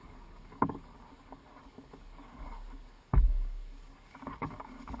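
Knocks and bumps on an Old Town Pack Angler canoe's hull as the drag strap is handled at its end. There is a sharp knock about a second in, and a heavy thump with a low rumble after it a little past halfway, then a few lighter taps.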